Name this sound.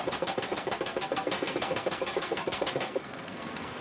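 RC forklift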